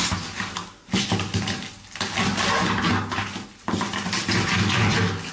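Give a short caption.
Rubber boots treading and grinding on cabbage leaves and mashed food on a wet floor, crushing them in irregular, closely spaced steps.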